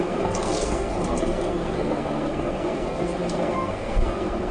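Water splashing steadily into a stainless-steel kitchen sink as a soaked T-shirt is wrung out over it, with a few light clicks early and a low knock near the end.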